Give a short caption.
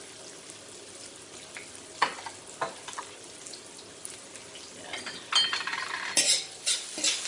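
Garlic and onions sizzling steadily in a frying pan.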